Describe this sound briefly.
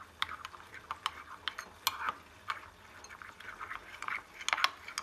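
Metal spoon stirring a cornflour-and-water slurry in a ceramic bowl: irregular clinks of the spoon against the side of the bowl, with soft scraping between.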